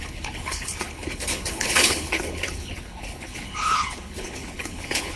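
Farmyard ambience: a steady low rumble with scattered small clicks and rustles, a louder rustle about two seconds in, and a short bird chirp around four seconds in.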